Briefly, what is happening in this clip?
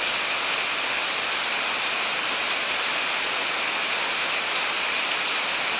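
Steady rain falling on dense tropical foliage, an even hiss with no break.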